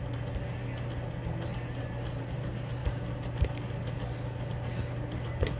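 Smith Corona Electra 120 electric typewriter's motor running with a steady low hum, switched on and idling. A few faint clicks come about three seconds in and again near the end.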